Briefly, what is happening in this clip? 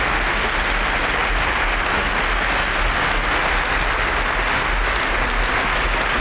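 Large theatre audience applauding steadily during the curtain call.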